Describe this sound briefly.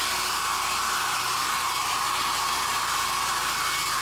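Handheld hair dryer running steadily: a continuous rush of air with a mid-pitched whine, blowing across wet acrylic pouring paint to push it into a wave shape.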